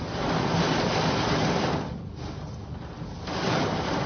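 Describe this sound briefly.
Heavy rain and road water heard from inside a car.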